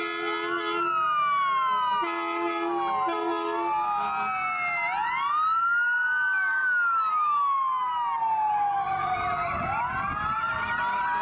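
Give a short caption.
Several fire-apparatus and emergency-vehicle sirens sounding at once, their wails and yelps sliding up and down over each other.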